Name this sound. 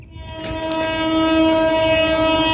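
train horn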